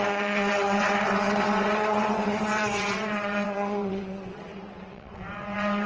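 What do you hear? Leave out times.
British Touring Cars' turbocharged 2-litre four-cylinder engines passing one after another through a chicane. Each engine note falls as the car brakes.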